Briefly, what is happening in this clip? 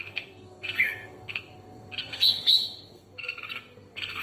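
Caged red-whiskered bulbul singing.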